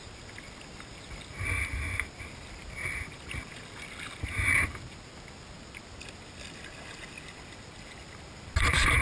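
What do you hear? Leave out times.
Rowing a small boat: oar strokes splashing and swishing in the water.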